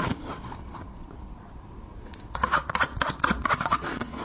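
Metal spoon scraping and clicking against the inside of a small plastic yogurt cup in quick runs of clicks, with a lull in the middle.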